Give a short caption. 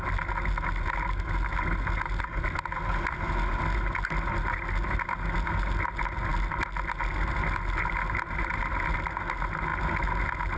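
ATV engine running steadily while riding a dirt trail, with crackling noise on the microphone.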